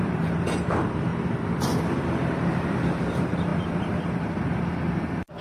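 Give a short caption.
Steady machinery hum from an engine or motor, with a few sharp metallic clinks.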